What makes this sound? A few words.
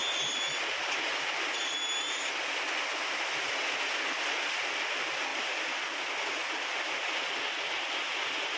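rain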